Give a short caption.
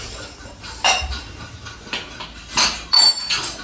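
Brass kitchen utensils clinking and clanking against each other as they are handled and set down: a dozen or more irregular metallic knocks, some ringing briefly.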